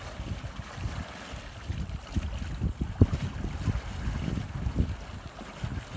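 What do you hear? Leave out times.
Wind buffeting the microphone in irregular low rumbles and thumps, over a faint wash of water.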